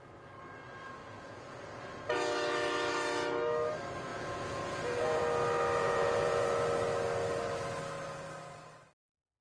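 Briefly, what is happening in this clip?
Diesel freight locomotive approaching with its engine rumble growing louder, sounding a multi-note air horn.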